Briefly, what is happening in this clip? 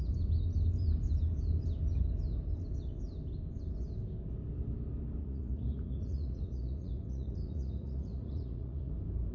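Small birds chirping in repeated bursts over the low rumble of a car's engine and road noise.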